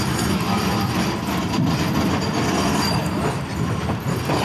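Steady rumble of a train with a single sharp knock about two seconds in.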